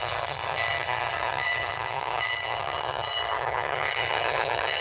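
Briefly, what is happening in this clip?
Sound-equipped HO scale model locomotives running together on a layout: a steady mix of their speaker-made engine and steam sounds and the wheels rolling on the track.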